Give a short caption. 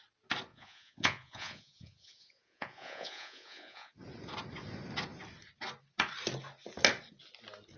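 Newspaper being folded and creased by hand on a wooden tabletop: paper rustling and crinkling in short bursts.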